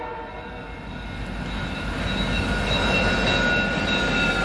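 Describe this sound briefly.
Diesel locomotive air horn on an approaching CN track geometry train sounding the grade-crossing signal: long, long, short, long, over the steady ringing of a crossing signal bell. After the last blast the train passes close by with a rumble of wheels on rail and a slowly falling tone.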